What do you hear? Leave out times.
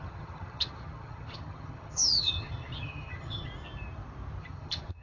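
Outdoor birdsong.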